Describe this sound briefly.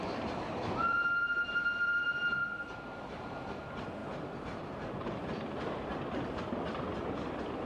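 Narrow-gauge steam locomotive working a train past, with a steady chuffing and clatter of wheels on the rails.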